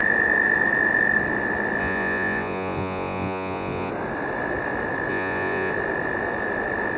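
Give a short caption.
Frogs trilling.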